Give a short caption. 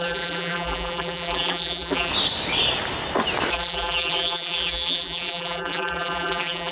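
Wild songbirds singing.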